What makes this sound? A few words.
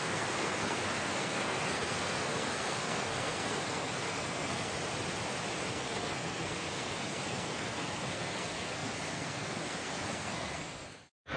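waterfall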